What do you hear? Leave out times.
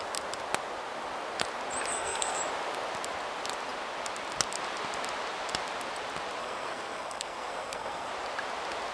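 Small wood fire burning in a camp stove.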